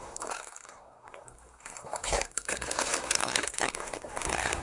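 Clear plastic parts bags crinkling and crackling as they are handled. Fairly quiet for the first couple of seconds, then a busy run of crinkling from about two seconds in.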